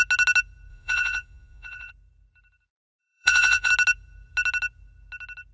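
Telephone ringtone: a rapid trilling ring, two loud rings followed by two fainter, fading repeats, and the whole pattern heard twice.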